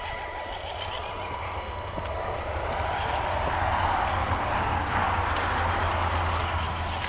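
Axial SCX10 radio-controlled rock crawler's electric motor and gear drivetrain whirring as it climbs over rocks, growing louder through the middle and easing off near the end.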